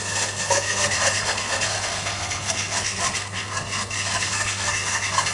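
A whisk scraping rapidly round a pan, whisking the strained cooking liquid into a butter-and-flour roux to make a sauce.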